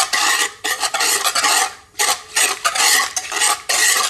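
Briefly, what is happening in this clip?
Wire whisk beating corn starch into orange juice in a nonstick saucepan: quick, rhythmic strokes of the metal tines scraping the pan and churning the liquid.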